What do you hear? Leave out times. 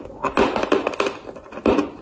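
A person biting and chewing a lump of white chalk.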